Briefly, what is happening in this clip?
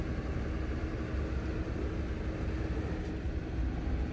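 Shantui crawler bulldozer's diesel engine running steadily under load while pushing dirt: a deep, even rumble with a steady hum.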